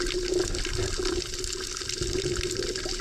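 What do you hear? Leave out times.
Underwater sound picked up by a camera held beneath the surface: a steady watery hiss with a constant low hum and many faint crackling ticks.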